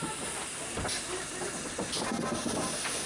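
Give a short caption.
GWR 57XX-class pannier tank steam locomotive running slowly past with a steady hiss of steam.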